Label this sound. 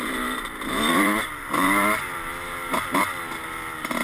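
dirt bike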